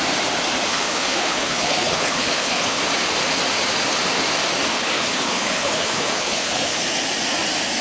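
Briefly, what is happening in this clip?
Lotrișor waterfall, a thin mountain cascade falling down steep rock, giving a steady, even rush of water.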